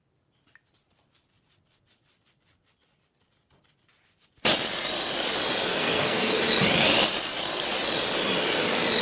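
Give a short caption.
Wood being sawn.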